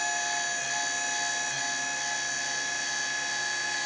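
12 V linear actuator's DC motor and gearbox running with a steady whine as the screw drives the rod slowly out.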